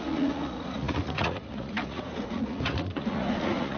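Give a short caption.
John Deere 325G compact track loader's diesel engine working as it pushes a load of topsoil along a dirt bank.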